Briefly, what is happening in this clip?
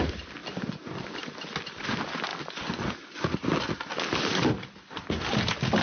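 Irregular crunching and swishing as someone climbs through deep snow and pushes past snow-laden conifer branches, a few louder strokes among quieter rustling.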